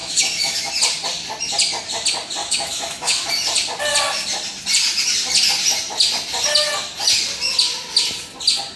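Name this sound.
squirrel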